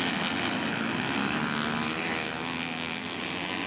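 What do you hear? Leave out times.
Several dirt-bike engines racing on a dirt flat track, their pitch climbing and falling as the riders open the throttle on the straights and back off into the turns.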